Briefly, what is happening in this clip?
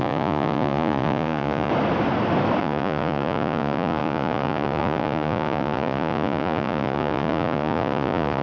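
River rapids rushing over rocks: a steady, unbroken roar of white water.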